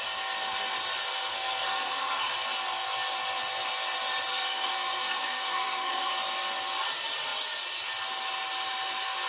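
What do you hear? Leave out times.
Table saw ripping along the edge of a rough-cut board, the motor and blade cutting steadily.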